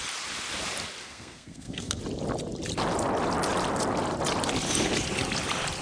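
Wind buffeting the microphone over choppy water and waves. About two seconds in, it gives way to water rushing and splashing around a kayak being paddled.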